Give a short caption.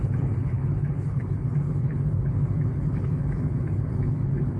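Steady low rumble of a car driving, heard from inside the cabin: engine and tyre noise.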